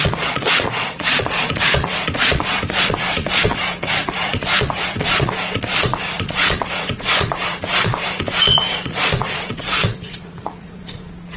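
Hand balloon pump worked in quick, even strokes, about three rasping rushes of air a second, inflating a latex balloon. The pumping stops near the end.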